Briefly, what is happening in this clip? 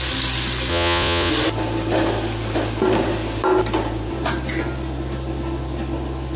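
Sliced onions sizzling in hot oil and ghee in an aluminium pot.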